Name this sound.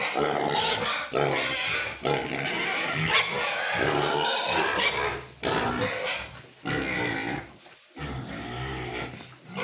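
pig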